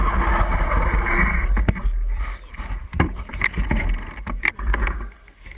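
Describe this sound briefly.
Steady low rumble of wind buffeting and tyres on a gravel trail, picked up by a handlebar-mounted camera inside a waterproof housing as a mountain bike rides downhill.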